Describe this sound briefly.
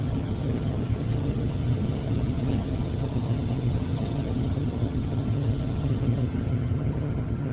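Tour bus running steadily, heard from inside the cabin: a constant low engine hum with scattered clicks and rattles.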